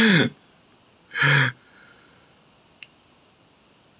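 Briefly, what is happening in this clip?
Crickets chirping steadily in the background. Short low vocal sounds stand out over them.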